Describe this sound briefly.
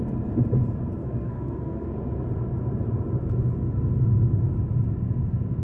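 A car driving.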